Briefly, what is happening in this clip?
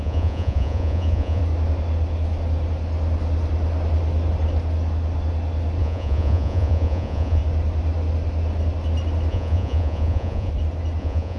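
Scania N230UD double-decker bus running at steady speed, heard from inside on the upper deck: an unbroken low engine drone under a steady rush of road and wind noise.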